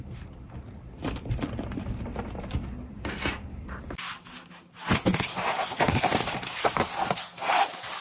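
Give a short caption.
Paper pages of a colouring book being rubbed and turned by hand: a long run of crisp rustles and page flicks.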